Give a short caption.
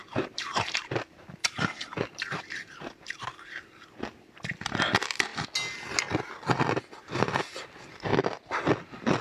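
Close-up crunching and chewing as a large, thin, brittle white crisp sheet is bitten off and eaten: dense crackly snaps, louder at each fresh bite.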